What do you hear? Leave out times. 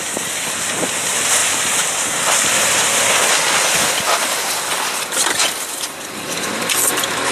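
Wind on the microphone.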